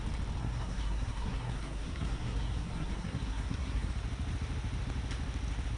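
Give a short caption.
ATV engine running under way on a dirt trail.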